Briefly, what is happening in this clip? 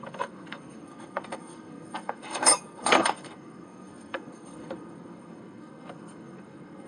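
Scattered small clicks and taps of metal parts being handled on a signal generator's steel chassis.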